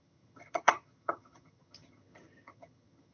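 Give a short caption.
Phillips screwdriver clicking and scraping in the screws of a guitar's back cover as they are backed out: scattered light clicks.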